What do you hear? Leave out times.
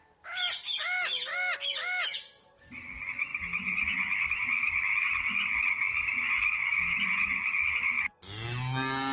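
A sequence of animal calls. First come a series of shrill squawks from ring-necked parakeets.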